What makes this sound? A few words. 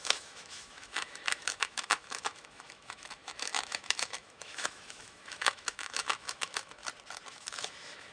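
knife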